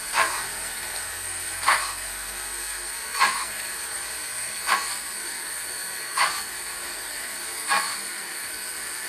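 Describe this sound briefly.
Sound-fitted model of the 0-4-0 saddle tank locomotive Invincible.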